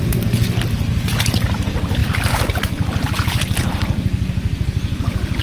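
A small boat's engine runs steadily with a rapid, even throb. Water splashes around the middle as something is handled in the water.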